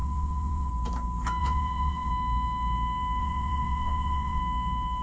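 A steady pure test tone playing through an Akai GX-635D reel-to-reel tape deck, with a low hum beneath. Front-panel switch clicks come about one and a half seconds in, after which fainter higher overtones sound along with the tone.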